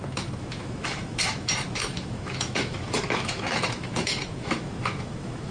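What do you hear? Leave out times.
Light, irregular metallic clicks and ticks of a kids' bike's front axle hardware (axle nut and tabbed washer against the steel fork) as the wheel is seated in the fork and the nut is fitted by hand.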